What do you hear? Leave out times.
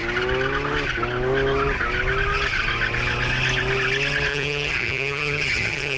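Turbocharged Mazda Miata driven hard and drifting: the engine revs up and drops back over and over.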